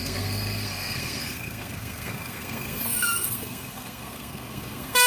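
Steady low rumble of motor vehicles, then a loud vehicle horn blast starts suddenly near the end.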